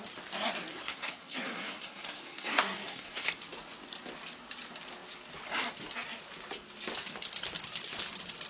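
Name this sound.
dog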